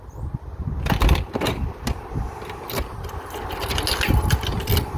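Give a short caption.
Keys jangling with sharp clicks and clunks from a front door's lever handle and lock as the door is shut and locked with a key.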